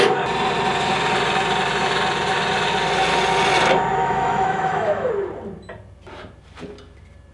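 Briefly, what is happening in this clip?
Wood lathe motor spinning up with a rising whine, running steadily.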